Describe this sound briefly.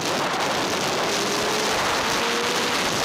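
Loud wind rush on the microphone as a heavy motorcycle rides at speed.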